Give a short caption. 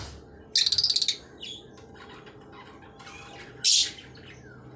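Rosy-faced lovebirds giving sharp, high-pitched squawking calls in scattered bursts.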